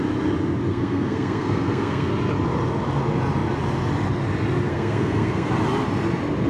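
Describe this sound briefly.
Several dirt-track late model race cars with steel-block V8 engines running around the oval together, a steady layered engine drone that holds at one level.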